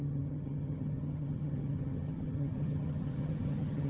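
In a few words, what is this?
jeep engine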